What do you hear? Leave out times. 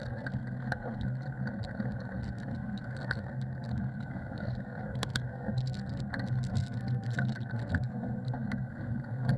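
Steady ride noise from a mountain bike rolling along a snowy trail, a low rumble of tyres and wind with frequent small clicks and rattles from the bike.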